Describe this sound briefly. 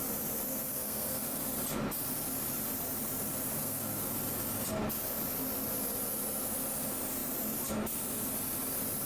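Automatic CNC spray-painting machine's air spray gun hissing steadily as it sprays paint onto a wooden door.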